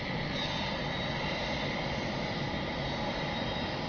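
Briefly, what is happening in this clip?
Four jet engines of an Airbus A380 at taxi power: a steady rumble with a high whine, growing slowly louder as the aircraft taxis closer.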